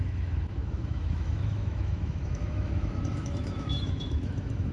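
Steady low rumble of street traffic, with faint thin tones about three to four seconds in.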